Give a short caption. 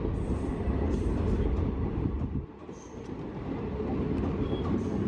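Passenger coaches rolling past close by: a steady, loud rumble of steel wheels on rail, with brief high-pitched wheel squeals coming and going.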